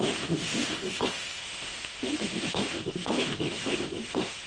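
Beef and chili peppers stir-frying in a wok: a steady sizzle of hot oil, with the spatula scraping and knocking against the pan about five times.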